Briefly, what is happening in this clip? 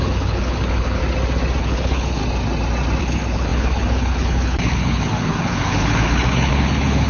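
Heavy diesel engine running hard under load, its revs swelling and easing several times, as a dump truck stuck in mud is pulled free.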